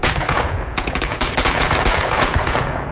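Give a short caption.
Ground fountain firework spraying crackling sparks: a dense, rapid run of sharp pops that thins briefly a few times.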